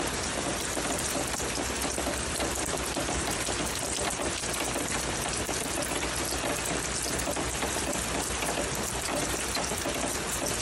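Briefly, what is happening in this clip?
Rain falling steadily, a dense patter of drops.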